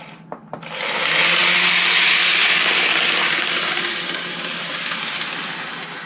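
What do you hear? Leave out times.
Greenmax N-gauge model train of the Shizuoka Railway A3000 two-car set, running on the layout's track. Its motor and wheels make a whirring hiss that swells as the train passes close and fades as it moves away, several times over, dropping almost away briefly between passes.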